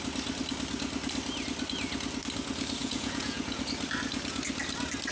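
An engine running steadily at idle with a quick, even beat, about ten pulses a second, with short high chirps scattered over it.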